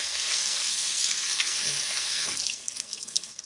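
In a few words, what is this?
running water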